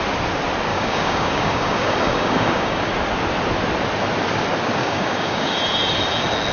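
Small waves breaking and washing onto a sandy beach: a steady, even rush of surf. About five seconds in, a high, thin, steady whine joins it.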